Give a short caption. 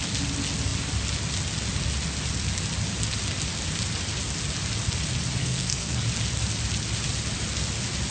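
Heavy rain pouring down onto asphalt and parked cars: a dense, steady hiss, with a low rumble underneath.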